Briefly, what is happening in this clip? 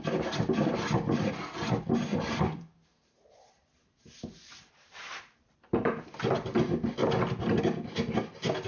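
A hand tool worked across wood in quick back-and-forth rasping strokes.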